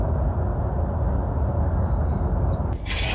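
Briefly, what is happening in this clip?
A few faint bird chirps over a quiet hush.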